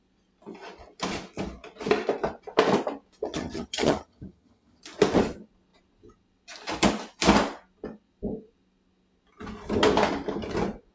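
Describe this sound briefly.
Irregular clacks, scrapes and rustles of plastic miniatures and plastic box-insert trays being handled and fitted into a board-game box. The sounds come in short bursts with brief pauses between them.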